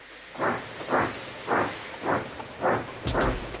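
Steam locomotive chuffing steadily, a short puff about every half second.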